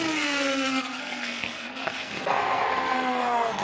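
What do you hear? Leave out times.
Several endurance race cars passing close by one after another, each engine note falling in pitch as it goes past.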